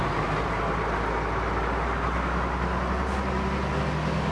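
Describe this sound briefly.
Heavy classic diesel trucks driving past in a slow convoy.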